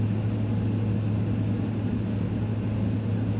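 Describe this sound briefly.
Steady low mechanical hum with no change in pitch or level.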